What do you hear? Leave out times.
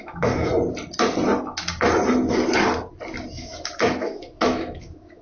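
Wooden spatula stirring and tossing boiled red gram, peanuts and onion in a metal kadai.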